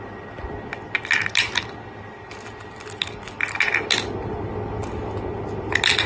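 Hard plastic rings clicking and clattering against the acrylic pegs and base of a ring-stacking toy as a little corella places them, in three short bursts of clicks.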